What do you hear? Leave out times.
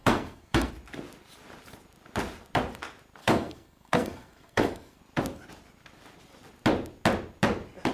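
Ground-and-pound punches landing on a padded vinyl grappling bag on the floor: about twenty sharp, heavy thuds in uneven flurries of two to four, with short gaps between them.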